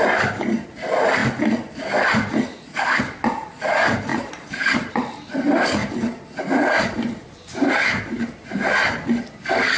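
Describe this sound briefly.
Travisher shaving the hollow of a wooden chair seat, stroke after stroke. Each push slices off a curled shaving with a short scraping rasp.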